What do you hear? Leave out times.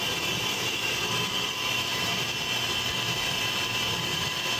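Fadal 3016 vertical machining center running with a steady high whine, which most likely comes from its spindle turning at speed.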